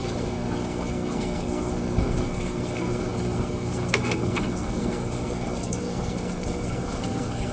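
Aquarium water trickling and dripping over a steady low hum from the tank equipment, with a couple of light clicks about two and four seconds in.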